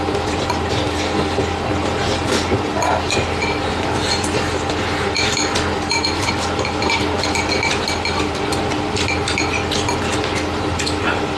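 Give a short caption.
Chopsticks clinking and tapping against glass bowls and a metal hot pot during eating: scattered light clinks that ring briefly, over a faint steady hum.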